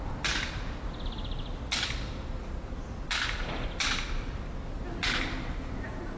Köln, Deutschland - Garten der Religionen / Garden Of Religions
Aus dem Garten sind die Geräusche der umgebenden Straßen zu hören, ein Krankenwagen, Autos. In einem Gebäude am Rand des Gartens arbeiten Handwerker.
From the garden the sounds of the surrounding streets are heard, an ambulance, cars. In a building at the edge of the garden working craftsmen.
21 July, 12:30